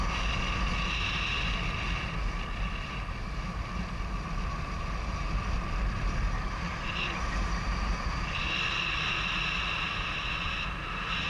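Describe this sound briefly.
Airflow rushing over the microphone of a paraglider pilot's camera in flight: a low rumble with steady high whistling tones on top that shift in pitch several times.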